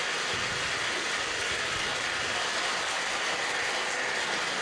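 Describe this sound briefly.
A crowd applauding steadily without a break, a dense even clatter of many hands.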